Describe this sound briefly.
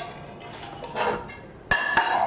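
Glass baking dish clattering and knocking against a plate as it is turned upside down to turn out the set halwa: a series of separate knocks.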